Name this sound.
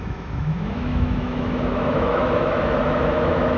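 electric locomotive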